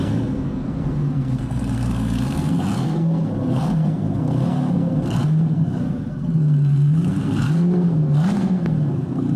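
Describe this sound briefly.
Mazzanti Evantra's V8 engine running.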